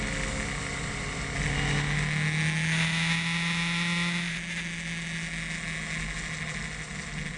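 Motorcycle engine running at road speed with wind rushing over the microphone; from about a second and a half in the engine pulls harder and its note rises, then it eases off again after about four and a half seconds.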